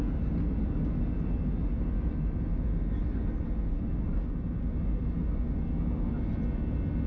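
Airbus A320 jet engines at high thrust during takeoff and climb-out, heard from inside the passenger cabin: a steady, loud low drone with several faint steady tones above it.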